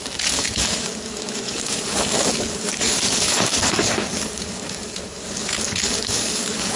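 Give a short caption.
Dry grass and thin stems rustling, crackling and snapping as they are cut and pulled aside by hand, with honeybees buzzing around an exposed comb.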